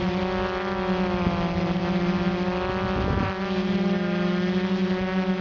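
Quadcopter's electric motors and propellers whirring steadily, a loud hum whose pitch wavers slightly as the rotor speeds adjust, with a brief low rush about halfway through.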